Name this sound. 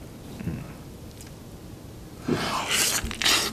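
chewing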